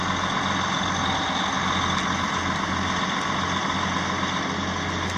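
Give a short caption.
Log truck's engine running steadily under load while its knuckleboom loader works the grapple.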